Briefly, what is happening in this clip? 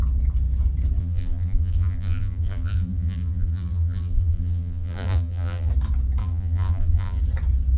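A dog chewing a treat: irregular wet clicks and crunches.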